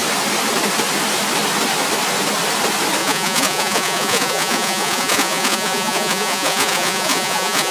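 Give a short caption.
Waterfall: a steady, even rush of falling water with little deep rumble.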